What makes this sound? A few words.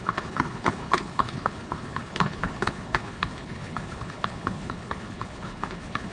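tapping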